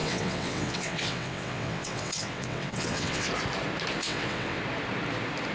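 Thin plastic protective wrap on a new laptop being handled and lifted, crinkling faintly, with a few sharp crackles.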